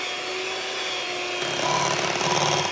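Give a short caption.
Electric hand mixer running in a glass bowl of thick cream-cheese batter: a steady motor whine, with the beaters knocking against the bowl several times.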